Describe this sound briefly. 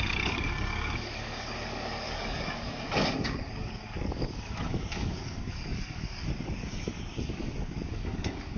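Kubota MU4501 tractor's four-cylinder diesel engine running under load while its hydraulics tip the loaded trolley.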